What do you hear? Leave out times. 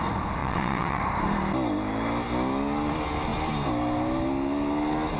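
A pit bike's small single-cylinder four-stroke engine running on the move, with heavy wind rush on the microphone.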